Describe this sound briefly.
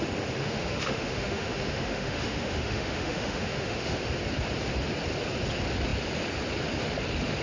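Steady rush of a flowing river or stream, with a few sharp clicks and occasional low rumbles of wind on the microphone.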